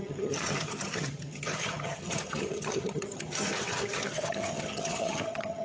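Wheat flour being spooned into a frying pan: soft scraping and rustling of the spoon scooping and tipping the flour, in a few short bursts about a second apart.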